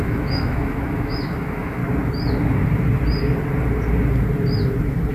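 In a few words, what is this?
bird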